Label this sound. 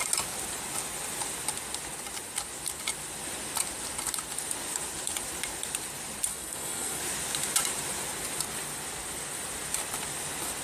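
rain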